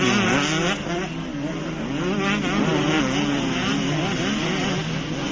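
Several motocross bikes' engines buzzing as they race past, their pitch rising and falling over and over as the riders work the throttle and shift.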